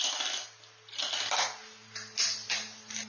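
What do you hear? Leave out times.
Metal hand tools clinking and tapping against plywood and dowels in a run of sharp, irregular clicks and knocks, over a faint steady low hum.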